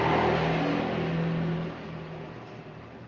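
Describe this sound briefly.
A motor vehicle passes by.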